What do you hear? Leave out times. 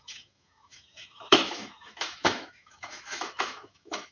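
RFL plastic clothes rack being assembled: its plastic panels and baskets clicking and knocking as they are handled and pressed together.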